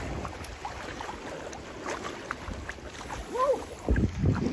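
Water sloshing and splashing around a small boat, with a short call that rises and falls in pitch about three and a half seconds in and a few low thumps just after.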